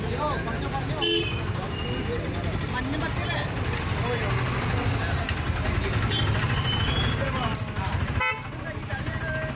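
Roadside traffic: a steady engine rumble with short vehicle-horn toots now and then, and one sudden loud noise about eight and a half seconds in.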